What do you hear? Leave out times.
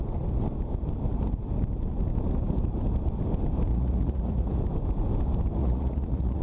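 Steady wind rush buffeting the microphone of a camera mounted on a moving motorcycle, with the bike's engine and tyre noise underneath at a constant road speed.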